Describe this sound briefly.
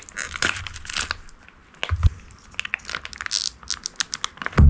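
Plastic food pouch crinkling and being torn open, in irregular crackly bursts.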